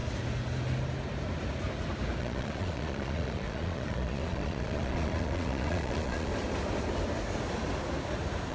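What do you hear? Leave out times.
Freight cars of a manifest train (tank cars, boxcars, covered hoppers) rolling past close by: a steady loud rumble and clatter of steel wheels on the rails.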